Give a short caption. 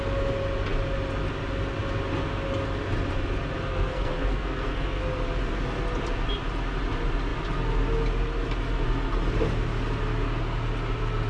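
Tractor engine running steadily while the tractor moves along with a loaded grain trailer, its pitch drifting slowly up and down.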